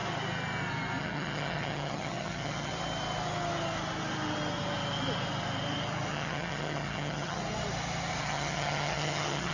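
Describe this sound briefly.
Battery-powered carving tool running steadily as it cuts into a block of ice.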